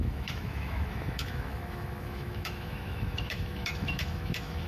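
JCB 3DX backhoe loader's diesel engine idling steadily, with sharp ticks roughly once a second.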